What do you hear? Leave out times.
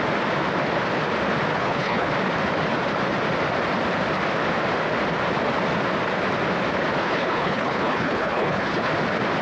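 Shallow river rapids rushing over rocks: a steady, even rush of water.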